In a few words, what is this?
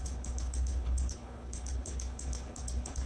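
computer mouse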